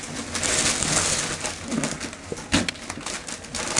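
Gift wrapping paper rustling and crinkling as a present is unwrapped, densest in the first two seconds, then a few sharp crackles.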